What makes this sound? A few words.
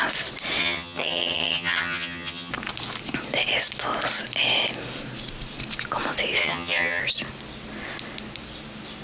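plastic bag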